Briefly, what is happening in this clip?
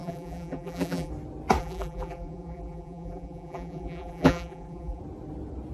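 A cat pawing and clawing at the sides of a torn cardboard box: a few scattered scratchy knocks, two of them louder, over a faint steady room hum.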